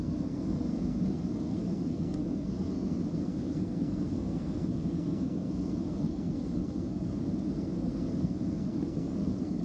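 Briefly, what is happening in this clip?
Steady, deep cabin noise of a jet airliner's engines at takeoff power, heard from inside the passenger cabin as the plane lifts off and climbs.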